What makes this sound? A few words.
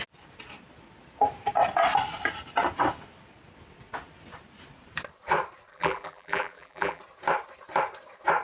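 sponge rubbing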